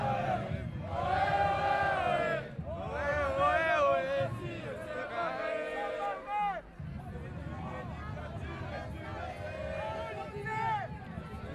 Occupy Brussels - Boulevard Simon Bolivar
Schaerbeek, Belgium, 15 October 2011